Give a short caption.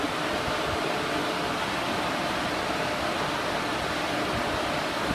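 Steady rushing air noise from a rolling-road dyno's cooling fan, holding even throughout with no rise or fall.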